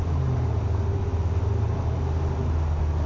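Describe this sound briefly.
Rigid inflatable boat's engine running steadily under way, with wind and rushing water around it.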